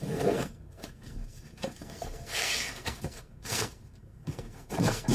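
A utility knife slicing the packing tape on a cardboard case and the case being opened, heard as short rasps, scrapes and rustles of cardboard. A few louder knocks about five seconds in as the boxes inside are handled.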